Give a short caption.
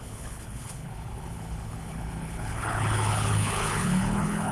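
Road traffic going by: a steady engine hum.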